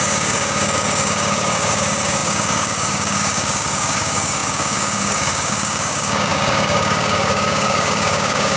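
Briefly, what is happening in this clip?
Compressed-air paint spray gun hissing steadily, over the steady hum of an air compressor.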